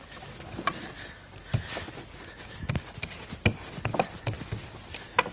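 Wooden rolling pin rolling out flatbread dough on a stone tabletop, giving a string of irregular knocks and thuds, about one or two a second.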